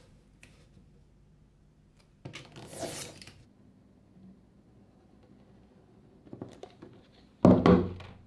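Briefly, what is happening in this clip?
Utility knife with a snap-off blade scoring dark plastic sheet on a cutting mat.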